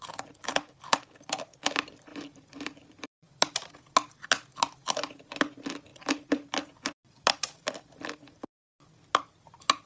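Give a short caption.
Close-miked eating: a mouth chewing and biting dessert, with many quick wet clicking mouth sounds in runs, broken by several brief silent cuts.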